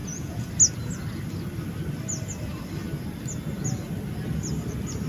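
A bird calling in short, high chirps that fall in pitch, repeated every half second to a second, the strongest about half a second in, over a steady low background rumble.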